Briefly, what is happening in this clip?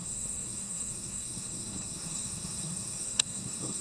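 Insects droning steadily at a high pitch, with a few sharp clicks.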